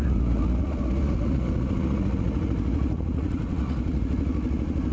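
Suzuki V-Strom 650's V-twin engine running steadily under way, with a fast, even pulse.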